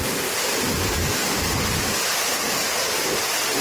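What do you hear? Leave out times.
Steady rushing roar of a tall waterfall plunging into its pool, with irregular low rumbles of wind buffeting the microphone coming and going throughout.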